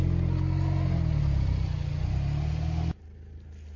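Car engine running steadily at low revs, its pitch dipping slightly at the start and again about one and a half seconds in. It cuts off abruptly about three seconds in, leaving a quieter steady background noise.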